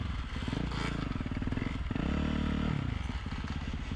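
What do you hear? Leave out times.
Motorcycle engines running on a group ride.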